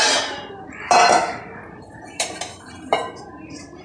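Hand stirring dry flour in a stainless steel mixing bowl, with several clinks and knocks of the metal bowl ringing briefly, the loudest about a second in.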